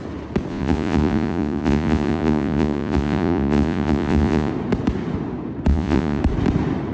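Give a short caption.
Fireworks display going off.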